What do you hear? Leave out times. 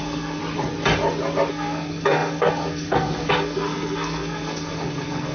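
Wooden spoon scraping and knocking against a frying pan while deglazing it with white wine, stirring up the browned bits.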